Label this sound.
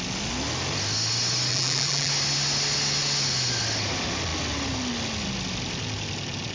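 car engine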